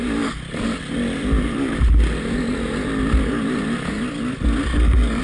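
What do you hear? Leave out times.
KTM 200 XC-W single-cylinder two-stroke dirt bike engine revving up and down as the bike is ridden hard over a rough dirt trail, with loud low buffeting on the helmet-mounted microphone.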